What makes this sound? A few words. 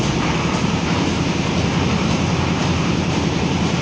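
engine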